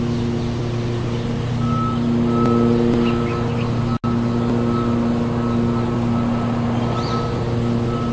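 A steady low machine hum runs throughout. A short high beep begins repeating about two seconds in, with faint bird chirps above. The sound cuts out for an instant just past the middle.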